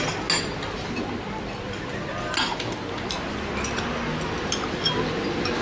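China cups and saucers clinking at a café table, a few scattered light clinks with one sharper one about two and a half seconds in, over a low background murmur of voices.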